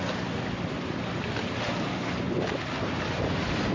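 Wind noise on the microphone over choppy sea water, with a steady low ship's engine hum underneath.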